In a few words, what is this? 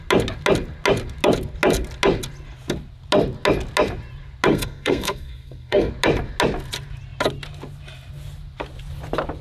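knife chopping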